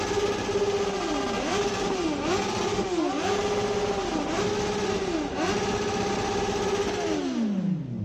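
A sport motorcycle engine revved hard and held at one high pitch. It drops and climbs back several times, then falls away toward idle near the end.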